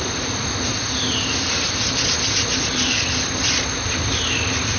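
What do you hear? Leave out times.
Insects chirring steadily at a high pitch.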